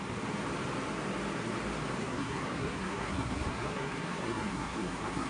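Steady background hiss with a low rumble underneath, even throughout, with no distinct events.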